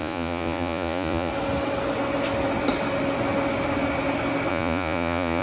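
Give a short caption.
Steady mechanical hum of shop equipment running.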